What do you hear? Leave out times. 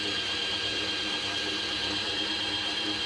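Shimano Plays 3000 electric fishing reel's motor winding braided line onto its spool: a steady high whine that holds level throughout.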